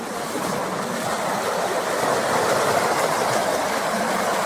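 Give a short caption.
Water rushing out through the opened sluices in the lower gates of a canal lock as the lock chamber drains.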